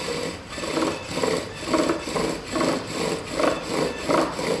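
Pine bow drill running: the pine spindle grinds in the notch of a pine hearth board as the bow is pushed and pulled, making a rhythmic rasping that swells with each stroke, about two to three strokes a second. It is the slow, heavy-pressure opening phase that builds up wood dust in the notch before the speed is raised.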